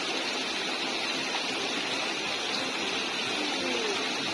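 Shallow stream flowing, a steady rush of water.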